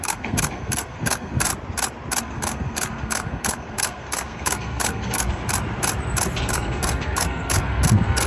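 Steady mechanical ticking, about three clicks a second, over a low jet rumble that grows as a Boeing 737-8 airliner on approach draws nearer; a low thump near the end.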